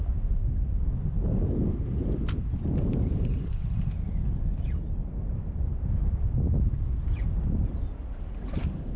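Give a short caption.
Wind buffeting the microphone in gusts, a heavy low rumble that swells and eases, over the wash of choppy moving water.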